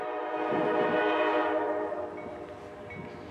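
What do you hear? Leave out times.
Norfolk Southern diesel freight locomotive's air horn blowing for a grade crossing: a blast, a short blast.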